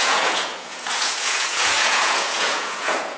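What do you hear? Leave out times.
Plastic PPR water pipes scraping and sliding across a concrete floor as a welded pipe assembly is shifted into place, with scattered knocks.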